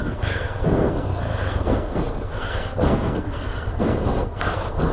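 Motorcycle engine running with a steady low hum, with short louder surges every second or so.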